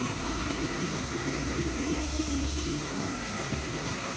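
Steady rushing hiss of water from a wide-open fire hydrant spraying across the street, with a car engine running low underneath.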